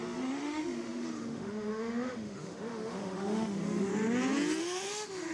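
Sport motorcycle engines revving up and down over and over during stunt riding, with a tire squealing about four to five seconds in.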